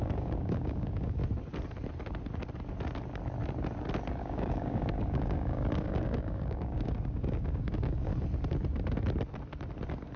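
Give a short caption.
Motorcycle engine running at road speed on a wet road, with heavy wind buffeting on the microphone.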